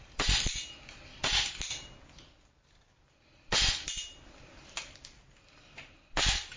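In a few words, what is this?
glazing point driver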